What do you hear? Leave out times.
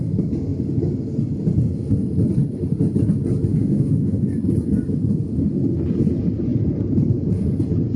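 Jet airliner at takeoff thrust, heard from inside the passenger cabin: a loud, steady low rumble of engines and runway roll through the takeoff run and lift-off into the climb.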